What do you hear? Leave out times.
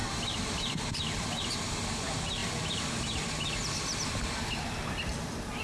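Outdoor ambience.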